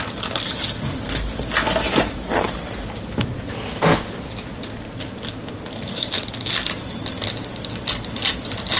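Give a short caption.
Foil wrapper of a 2018 Topps Tier One baseball card pack crinkling and being torn open by hand, with scattered crackles and rustles.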